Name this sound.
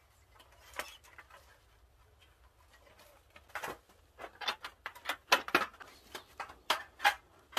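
camp stove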